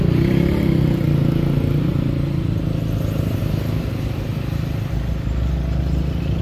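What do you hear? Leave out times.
Road traffic: cars and motorcycles passing close by with their engines running, a steady low engine rumble under road noise.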